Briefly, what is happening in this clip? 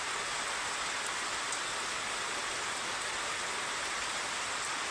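Heavy monsoon rain falling in a steady, even hiss, with the rush of a swollen, flooded stream mixed in beneath it.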